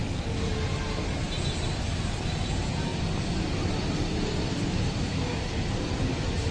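Steady low rumbling background noise with no clear single source.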